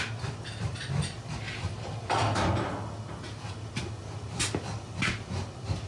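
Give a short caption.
Scattered metal clicks and knocks of hand tools and brake parts being handled.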